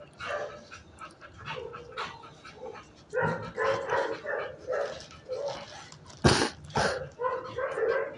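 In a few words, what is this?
dog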